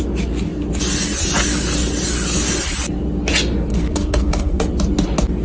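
Hands rolling and shaping a ball of bread dough, the dough and skin rubbing with a soft hiss for a couple of seconds. About halfway through comes a string of light clicks and taps as a metal bench scraper and fingers meet the wooden cutting board.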